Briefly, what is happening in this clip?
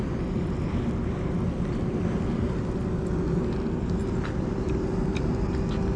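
Motorboat engine running steadily.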